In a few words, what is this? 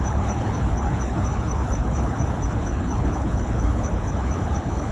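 insect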